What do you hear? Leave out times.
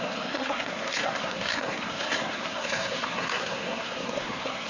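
Shallow creek water running steadily while muddy sediment and water are swirled in a plastic gold pan.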